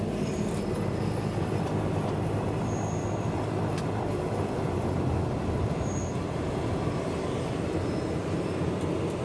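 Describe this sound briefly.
Cessna 208B Grand Caravan's Pratt & Whitney PT6A turboprop heard from inside the cabin during a taxi, a steady loud rumble with a low drone.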